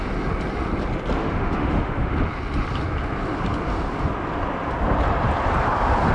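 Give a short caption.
Steady wind rushing over the microphone of a camera on a moving bike, with road noise underneath.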